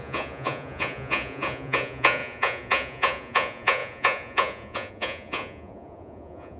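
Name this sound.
hammer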